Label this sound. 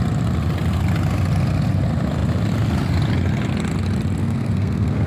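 motorcycle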